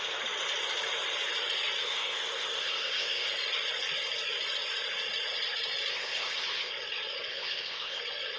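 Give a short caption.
Tractor-front reaper binder running as it cuts standing wheat: a steady mechanical rattle from the cutter and drive.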